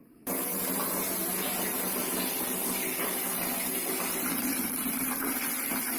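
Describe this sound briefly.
Steady rush of running water, like a tap or a filling tub.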